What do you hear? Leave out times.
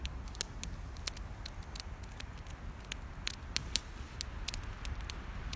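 Wood campfire crackling, with irregular sharp pops and snaps over a low steady rumble.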